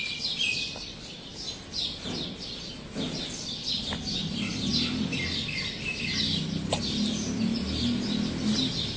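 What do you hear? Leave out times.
Many small birds chirping busily and continuously.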